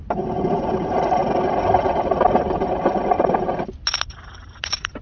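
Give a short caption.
Stone pestle grinding saffron in a stone mortar.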